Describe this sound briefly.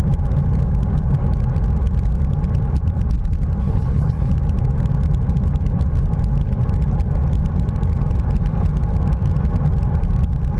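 Steady wind rumble and road noise on a bicycle-mounted action camera's microphone while riding at race speed in a pack of road bikes.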